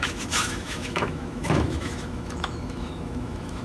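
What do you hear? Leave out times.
Light clicks and rustling as gloved hands handle the parts of a new pool-pump shaft seal.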